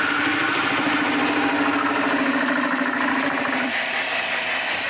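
A power tool runs steadily as a weld-built-up steel ball-joint ball is shaped, with a steady hum that drops away about four seconds in while the harsher machining noise goes on.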